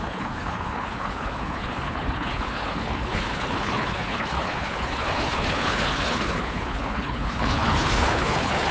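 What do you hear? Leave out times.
Surf breaking on the beach and wind buffeting the microphone.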